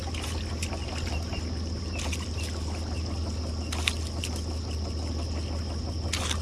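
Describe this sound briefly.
Small boat's motor running at idle, a steady low hum, while the trotline runs over the side roller.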